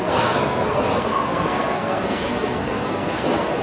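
Steady background hum and hiss of a playing hall, with no ball strikes.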